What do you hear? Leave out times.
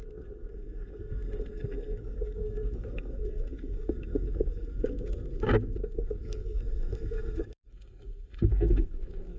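Muffled underwater sound picked up by a submerged camera: a steady low rumble of water.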